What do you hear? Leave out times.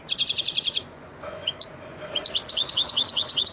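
European goldfinch singing.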